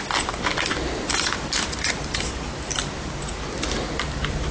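Light plastic clicks and taps from a Sony Cybershot HX30V compact camera as its battery is slid in and the battery compartment is handled. There is a run of clicks in the first two seconds, then a few scattered ones.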